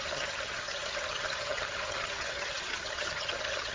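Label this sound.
rain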